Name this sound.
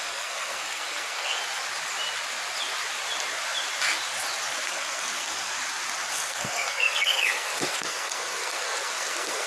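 rain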